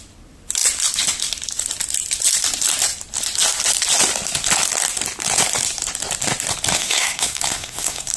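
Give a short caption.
A foil trading-card pack being crinkled and torn open by hand.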